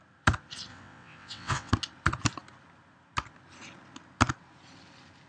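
Computer keyboard keys clicking as text is typed: about ten separate keystrokes in irregular clusters, ending about four and a half seconds in.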